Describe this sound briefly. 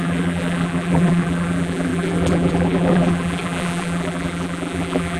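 Speedboat engine running steadily at sea, with wind buffeting the microphone and water splashing around the boat.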